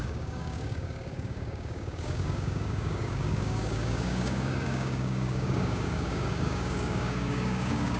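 Tractor engine running under load while driving a rotary slasher through thick African love grass. The engine note grows louder and heavier about two and a half seconds in as it works harder in the dense grass.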